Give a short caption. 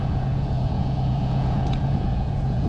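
An engine idling steadily, a constant low hum, with occasional sharp knocks and clanks from PVC drop pipe and fittings being handled.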